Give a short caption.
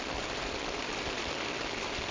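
Heavy rain pouring steadily onto a concrete rooftop terrace and the streets below, a dense, even hiss.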